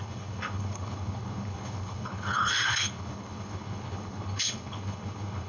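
Breaded chicken pieces deep-frying in a pan of hot oil, a quiet steady sizzle. About two and a half seconds in comes a short louder spell of noise ending in a sharp clink, and another sharp clink follows about four and a half seconds in.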